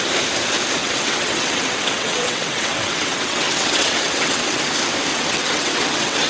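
Steady rain falling onto standing floodwater, a continuous even hiss.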